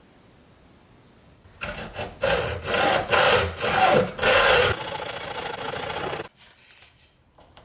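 Hacksaw cutting a sheet of aluminum: a run of back-and-forth strokes, about two a second, starting about two seconds in and stopping after about four and a half seconds.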